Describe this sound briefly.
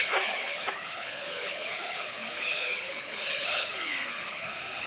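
Several nitro-powered RC touring cars' small glow engines whining around the track, many overlapping high-pitched tones rising and falling as the cars accelerate and brake.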